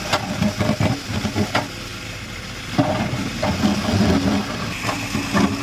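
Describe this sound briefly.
Diesel engines of backhoe loaders running steadily while a backhoe bucket digs and scrapes through loose soil, with frequent irregular clanks and knocks from the bucket and arm.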